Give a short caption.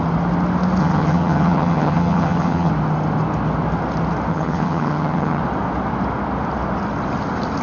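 VL15 two-section DC electric locomotive running light engine along the track.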